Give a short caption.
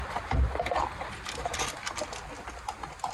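Cardboard wiring-kit box and its contents being handled and packed: scattered light clicks and taps.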